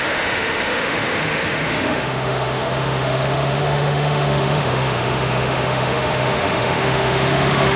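Ferrari 458 Italia's V8 running at low revs as the car creeps past, a steady low engine note with no revving.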